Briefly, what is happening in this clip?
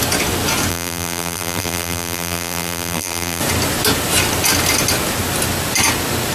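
Irregular light metallic clicks and taps as a screwdriver, small screws and steel mounting brackets are handled against a heatpipe CPU tower cooler. About twenty sharp clicks come at uneven intervals, some in quick pairs.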